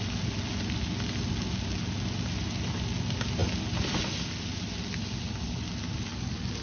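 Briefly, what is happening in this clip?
Chicken thighs in an oily leek-and-salt sauce sizzling steadily in black steel frying pans over gas burners, with a couple of sharp clicks of metal tongs.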